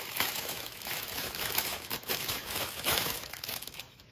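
Plastic crinkling and rustling as it is handled, going quiet shortly before the end.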